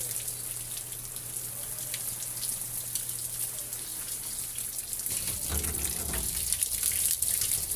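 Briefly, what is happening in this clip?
Garden hose spraying water, a steady hiss.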